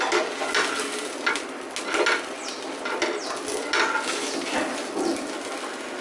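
Metal spatula scraping and clicking against a dosa griddle in a string of short, irregular strokes as an onion dosa is loosened and lifted off, over a faint sizzle from the hot pan.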